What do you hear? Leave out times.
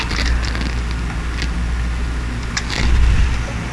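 Screwdriver tightening the screw of a 3D-printed plastic rail mount on a BB gun.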